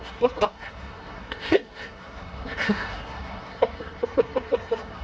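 A person laughing softly in short breathy chuckles, with a run of about five quick 'heh' pulses about four seconds in.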